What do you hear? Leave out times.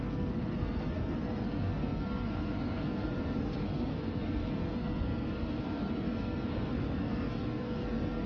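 Automatic date bubble-washing machine running: a steady machine hum with a constant whine, over an even rush of churning water and air.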